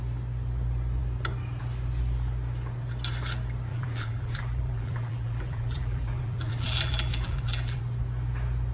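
Steel gauge parts, a thread ring gauge and small gauge pins, being handled and set on a measuring instrument's steel table, giving light metallic clicks and clinks, a cluster about halfway through and another near the end. A steady low hum runs underneath.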